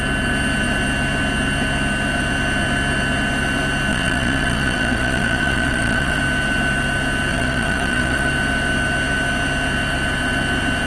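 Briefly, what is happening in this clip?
Steady helicopter noise: a constant engine drone with several high whining tones that do not change.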